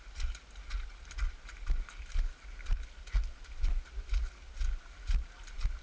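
Running footsteps on a muddy trail: a dull, even thud about twice a second, one for each stride.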